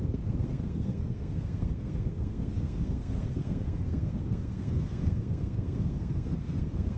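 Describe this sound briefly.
Steady low rumble of a car driving at speed on a highway: wind noise on the microphone over road noise.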